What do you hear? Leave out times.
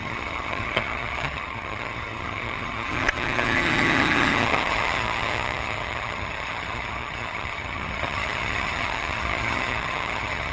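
Trail bike engine running as it is ridden up a dirt track, revving up in places.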